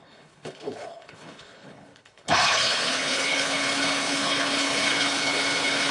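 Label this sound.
vacuum cleaner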